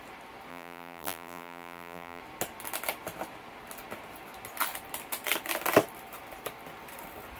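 Pocket knife cutting the tape along the top of a cardboard box: scattered scrapes, taps and crackles of blade on cardboard, busiest and loudest from about four and a half to five and a half seconds in. Near the end the box is pulled open with a light scrape of cardboard.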